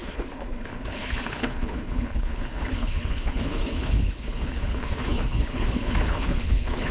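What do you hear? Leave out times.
Mountain bike ridden fast down a dirt trail: steady wind rumble on the microphone with tyre noise, and frequent short clicks and rattles from the bike over bumps.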